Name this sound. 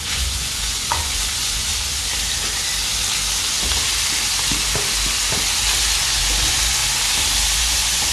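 frying food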